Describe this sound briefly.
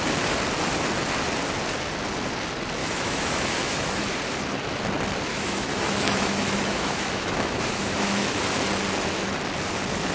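Onboard sound of an electric ParkZone T-28 Trojan RC plane in flight: heavy wind rush over the belly-mounted camera's microphone.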